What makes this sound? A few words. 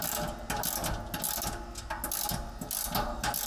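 ratchet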